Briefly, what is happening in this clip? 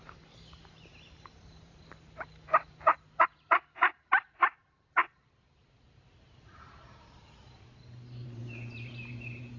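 Turkey yelping.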